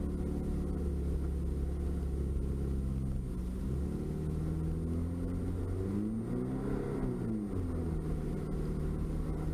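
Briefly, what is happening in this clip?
Toyota Tacoma pickup's engine running steadily under way, heard from inside the cab.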